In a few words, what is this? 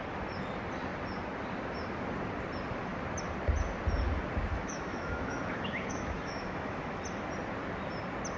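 bird chirps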